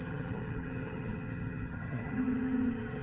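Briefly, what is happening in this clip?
Motorcycle engine heard from on board, its note rising and falling slowly through a series of bends.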